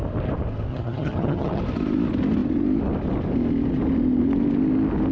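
Sherco dirt bike engine running as the bike is ridden along the trail, its pitch dipping briefly near the start and then holding, wavering a little, with scattered knocks and clatter from the bike over the ground.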